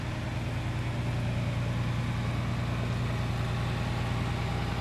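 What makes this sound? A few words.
tractor engine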